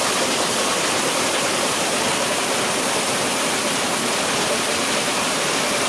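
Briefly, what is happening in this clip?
Steam locomotive 498.104 running at speed, heard from its cab with the side window open: a steady, loud rushing of wind and running gear with no distinct exhaust beats.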